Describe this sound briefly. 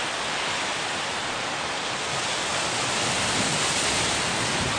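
Sea surf with a steady rush of breaking waves and wind buffeting the microphone.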